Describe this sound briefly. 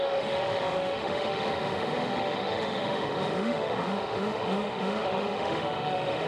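A pack of racing outboard boat engines running flat out together in a high, steady whine.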